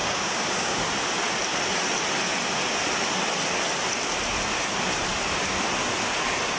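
Heavy rain pouring steadily onto garden trees and a tapioca patch, an even hiss.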